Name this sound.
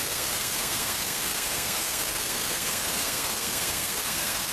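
TV static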